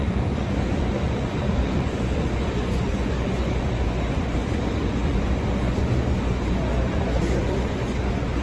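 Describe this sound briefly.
Steady low rumble of city street traffic, with faint voices mixed in.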